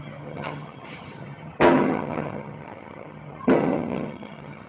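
Firecrackers bursting: two loud bangs about two seconds apart, each trailing off in a short echo, with a fainter pop about half a second in.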